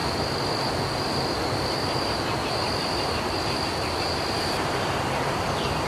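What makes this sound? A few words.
insect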